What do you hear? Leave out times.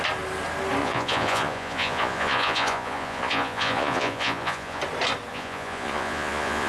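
Hydraulic excavator bucket scraping and pushing loose stone.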